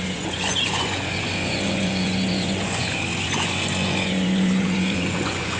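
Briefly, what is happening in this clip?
A motor running with a steady low hum that swells and fades a little, under faint splashing from a hooked fish being played at the surface near the bank.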